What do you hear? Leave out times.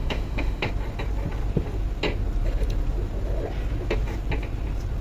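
Soft, irregular clicks and taps of hands gathering and rolling cut strips of paratha dough on a work surface, over a low steady hum.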